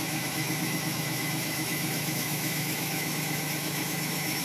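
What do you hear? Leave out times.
Sawmill machinery running steadily, a constant hum with several steady low tones and a high, even whine over a wash of noise.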